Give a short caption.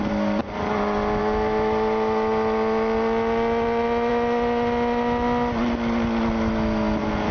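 Sport motorcycle engine running hard at high revs, its pitch climbing slowly and dropping several times as the throttle is rolled off and gears are changed.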